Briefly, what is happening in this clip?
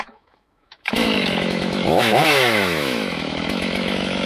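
Stihl MS500i fuel-injected two-stroke chainsaw: a few clicks.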